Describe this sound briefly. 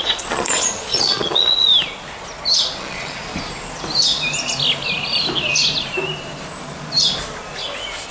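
Birds chirping and singing.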